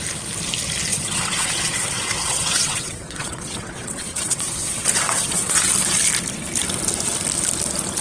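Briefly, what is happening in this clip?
Water trickling and running.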